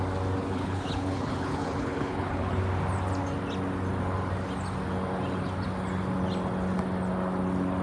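A steady low hum with an even pitch, with short bird chirps now and then.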